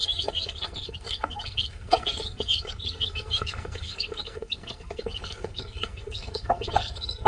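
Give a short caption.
A brood of three-day-old chicks peeping continuously in quick, high chirps while feeding, with scattered light taps of beaks pecking at a plastic feeder.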